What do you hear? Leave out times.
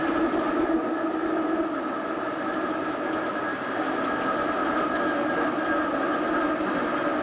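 Electric tram running along its track, heard from on board: a steady whine from the traction motors and gears over the rumble of the wheels on the rails.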